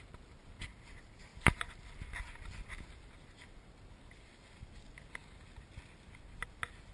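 Scattered short crunches and clicks of snow being packed in gloved hands and trodden underfoot, the sharpest about one and a half seconds in, with a pair close together near the end.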